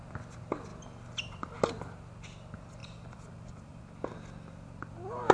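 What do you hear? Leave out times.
Tennis rally on a hard court: sharp pops of racket strings hitting the ball.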